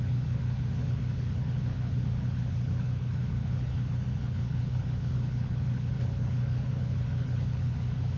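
Cessna 310R's twin piston engines running at low taxi power, a steady low drone heard inside the cockpit.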